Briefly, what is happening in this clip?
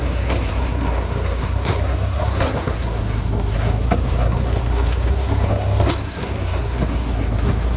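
Diesel farm tractor engine, a 5,500 cc 77-horsepower unit, running steadily under load as it pulls a disc harrow through sugarcane stubble. Scattered knocks and crunching come from the discs cutting soil and stalks.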